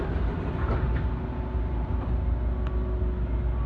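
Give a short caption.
Steady hum of an Osaka Monorail train heard from inside its front cab while the car stands at a station. There are a few short faint tones and several sharp clicks late on.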